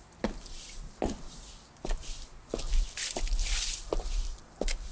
Sound effects > Human sounds and actions
walking slow stereo heels
Walking slowly on heels in the forest in stereo
slow, forest, stereo, heels, walk, walking